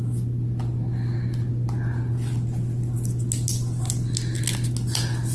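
Hands picking at a card deck's wrapping: scattered light scratches and a few sharp clicks, the sharpest in the second half, over a steady low hum.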